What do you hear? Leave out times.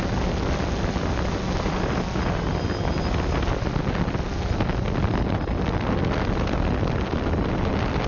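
Drone's electric motors and propellers whining, heard through the GoPro carried on the drone, as several steady tones that waver a little.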